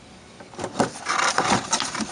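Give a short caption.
Cardboard toy box being handled and worked open with a pen-style hobby knife: scattered taps, rubs and short scrapes.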